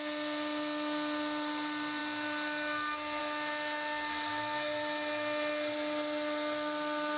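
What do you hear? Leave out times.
CNC router spindle running steadily while its bit carves a relief pattern into a wooden panel: an even, unchanging pitched whine over the rough noise of the cutter in the wood.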